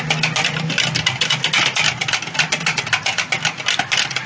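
Yogurt being beaten by hand in a bowl with sugar and cornflour, the utensil clicking against the bowl in quick, even strokes, several a second, as the yogurt is whipped smooth.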